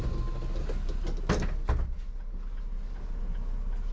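City bus engine idling with a steady low rumble inside the cabin, with two sharp knocks about one and a half seconds in.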